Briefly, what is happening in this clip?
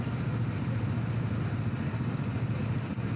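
Go-kart engines idling steadily in the pit lane, a continuous low drone.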